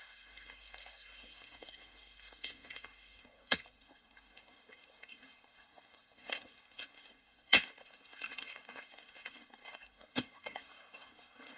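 Near quiet broken by about five sharp knocks and crunches from hand work on dry, leaf-littered garden ground, the loudest about seven and a half seconds in.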